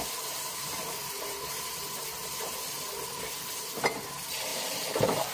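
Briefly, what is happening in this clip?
Kitchen tap running into a sink basin while glass dishes are washed by hand, with several short clinks of glassware against the basin.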